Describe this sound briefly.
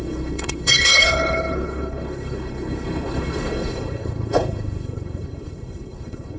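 Motorcycle engine running steadily under way, with road noise.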